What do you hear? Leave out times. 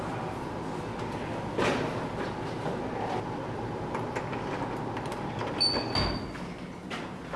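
Steady background hum with a few scattered sharp knocks.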